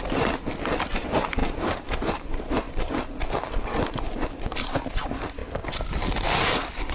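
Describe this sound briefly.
Close-miked chewing of shaved ice: a continuous run of crisp crackling crunches.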